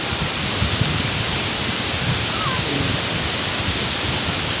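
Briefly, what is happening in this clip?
Mumlava waterfall pouring into its plunge pool: a steady, even rush of falling water.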